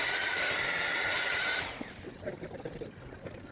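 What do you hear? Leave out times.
Electric car polishers with foam pads whining steadily as they buff fresh paint on the bodywork. The whine drops off and picks up again a few times.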